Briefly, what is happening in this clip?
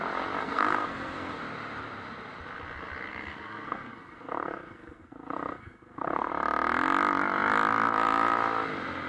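Motocross bike engine heard from on the bike, revving up and easing off again and again as the rider races, the pitch climbing under throttle and dropping when it is shut off.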